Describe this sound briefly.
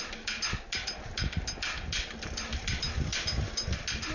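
Mountain bike rolling over a bumpy dirt trail: a low rumble with rapid, irregular clicks and knocks from the bike rattling on the rough ground.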